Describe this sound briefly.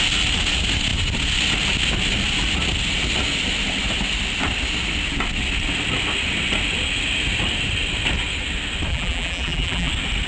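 Vintage railway carriages rolling past close by, a steady rumble with the wheels clicking over the rail joints.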